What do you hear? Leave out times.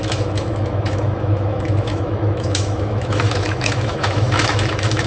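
Plastic bag of grated cheese crinkling as the shreds are shaken out onto a sandwich on parchment paper: irregular small ticks and rustles over a faint, steady low hum.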